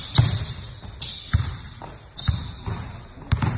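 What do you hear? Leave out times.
A basketball dribbled on a hardwood gym floor: uneven runs of quick, sharp bounces, with short high-pitched squeaks between them.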